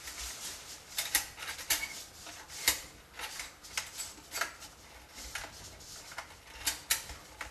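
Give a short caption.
Long coiled steel magazine spring of a Beretta A391 Xtrema 2 semi-automatic shotgun being pushed into its tubular magazine, with irregular metallic clicks and clinks as the coils go in.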